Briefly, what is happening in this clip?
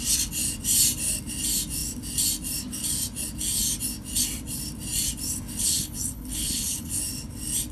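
Steel blade of a survival knife pushed back and forth on a wet whetstone.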